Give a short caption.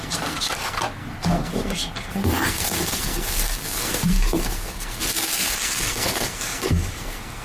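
Clear plastic jersey bag crinkling and rustling as it is handled and torn open.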